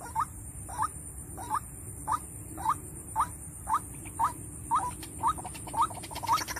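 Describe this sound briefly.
White-breasted waterhen (ruak-ruak) calling.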